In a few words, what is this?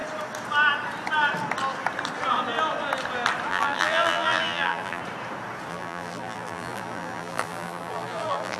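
baseball crowd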